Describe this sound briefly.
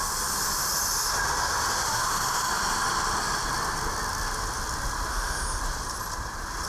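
Motorcycle riding slowly through queued city traffic, heard from the rider's position.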